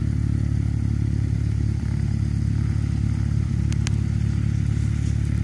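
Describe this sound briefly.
An engine idling steadily with a low drone.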